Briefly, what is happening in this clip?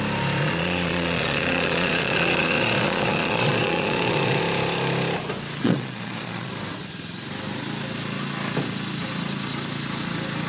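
A small 4 hp four-stroke outboard motor running steadily under throttle.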